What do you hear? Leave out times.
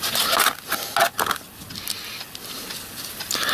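Small metallic clicks and ticks as a small brass gear assembly on a stub axle is handled and turned by hand while the gear mesh is set.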